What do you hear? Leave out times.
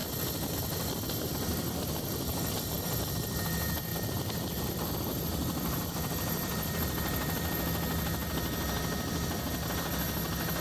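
Helicopter in level flight, heard from on board: a loud, steady drone of engine and rotor with a constant low hum.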